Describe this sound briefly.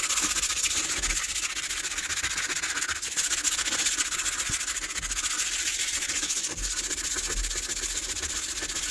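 Sandpaper rubbed back and forth by hand over a rusty steel spade blade to scour off the rust.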